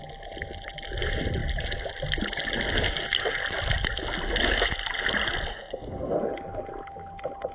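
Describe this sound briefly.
Muffled water sloshing and gurgling around a submerged camera, with a steady faint whine underneath.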